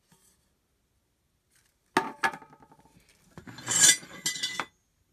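Small white ceramic flowerpots clinking as they are handled. Two sharp ringing clinks come about two seconds in, then a longer clatter of clinks a little later, loudest around four seconds in.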